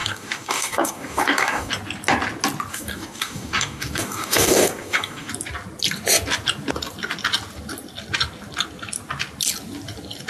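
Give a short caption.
Close-miked mouth sounds of someone eating braised short ribs and rice.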